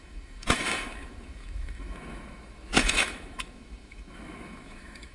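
Two shotgun shots about two seconds apart, each a sharp crack with a short echo over the water.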